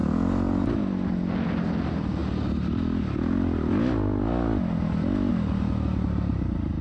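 Dirt bike engine ridden along a trail, revving up and dropping back several times as the throttle is worked, the pitch rising and falling.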